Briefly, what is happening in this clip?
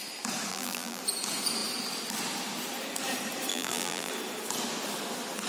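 Basketball bouncing on a hard indoor court during play, with short high shoe squeaks, all echoing in a large hall.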